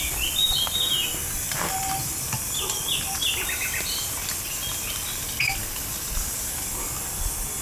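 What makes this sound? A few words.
birds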